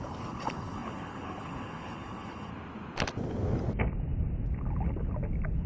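A sharp snap about three seconds in, then a small object splashing into shallow water, with a few fainter splashes after it, over a steady background hiss.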